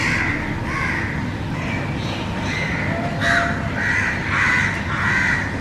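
Crows at a nest giving a string of short, harsh caws, about two a second. A young bird is gaping as it calls, like a fledgling begging.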